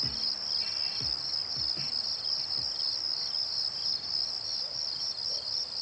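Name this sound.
insect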